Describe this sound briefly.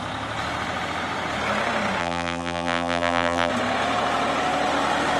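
Turbocharged Massey Ferguson tractor diesel engine working hard to pull a heavily loaded trolley through mud, its pitch rising and falling with the throttle.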